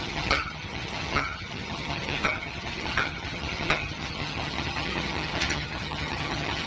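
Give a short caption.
Band sawmill's engine running steadily.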